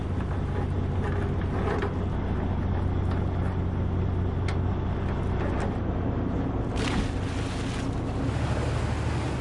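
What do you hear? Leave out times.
Fishing boat's inboard engine running steadily.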